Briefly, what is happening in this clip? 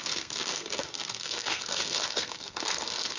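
Small plastic bags of round diamond-painting drills crinkling as they are opened and handled, with irregular sharp crackles throughout.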